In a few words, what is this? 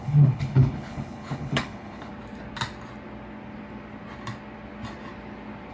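cutlery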